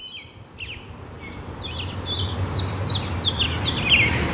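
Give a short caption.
Birds chirping in a rapid series of short, falling calls over a low steady outdoor hum, fading in from silence and growing louder.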